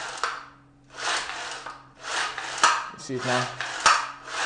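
Recoil starter of a small two-stroke generator having its starter rope pulled out and let rewind again and again: about five rasping strokes, with a sharp click about four seconds in. The newly fitted recoil spring is pulling the rope back in properly.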